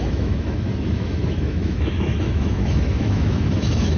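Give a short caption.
Freight train cars rolling past close by.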